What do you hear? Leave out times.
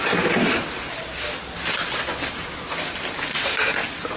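Kitchen handling sounds as a bowl of marinated chicken is covered: a few brief rustles.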